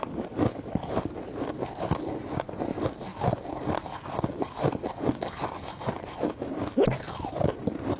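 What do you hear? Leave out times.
Close-up crunching and chewing of frosty shaved-ice chunks: a dense run of crisp crackles.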